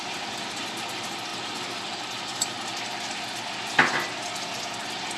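Sliced hot dogs and diced onion frying in melted butter in a saucepan: a steady sizzle. There is a faint click about two seconds in and a brief knock about a second and a half later.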